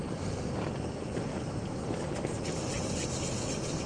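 Steady, quiet outdoor ambience: an even low rumble and hiss with a few faint ticks, and nothing standing out.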